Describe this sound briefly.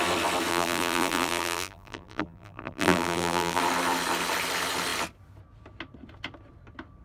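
Cordless electric ratchet whirring in three runs as it backs out bumper mounting bolts.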